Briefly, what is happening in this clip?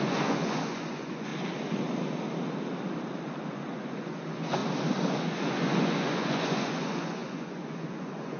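Small waves breaking on a sand beach.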